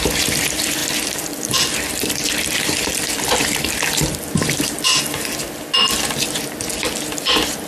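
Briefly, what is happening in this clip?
Wooden spoon stirring wet chopped tomatoes and basil in a glass bowl: moist squelching with repeated clicks and knocks of the spoon against the glass, some ringing briefly.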